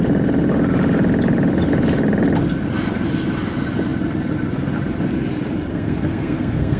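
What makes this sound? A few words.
boat engine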